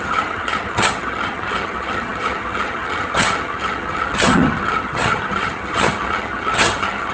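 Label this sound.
hair flicking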